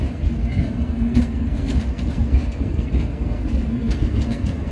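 Passenger train running on the track, a steady low rumble with its wheels clicking and knocking over the rail joints at irregular intervals.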